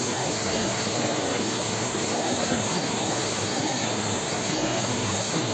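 Mountain stream rushing down a rocky cascade: a steady, unbroken rush of white water.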